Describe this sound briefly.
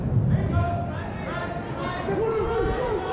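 Spectators and coaches shouting encouragement to a wrestler, several voices overlapping over crowd chatter.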